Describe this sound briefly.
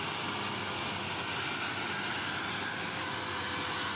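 Bimo rice combine harvester's engine running steadily close by, an even drone that holds the same pace throughout.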